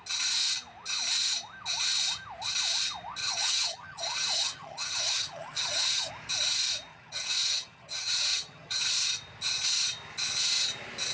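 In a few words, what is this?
bench grinder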